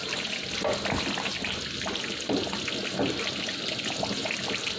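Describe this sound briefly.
Rendang, beef in a thick coconut-milk sauce, sizzling and bubbling in a wok as it cooks down. A spatula stirs through it, giving scattered scrapes and knocks against the pan, a few of them louder.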